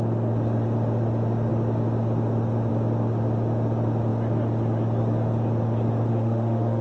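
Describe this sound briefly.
Steady drone of a Beechcraft King Air 200's twin turboprop engines and propellers in cruise, heard inside the cockpit: an even low hum with a steady deep tone running under it.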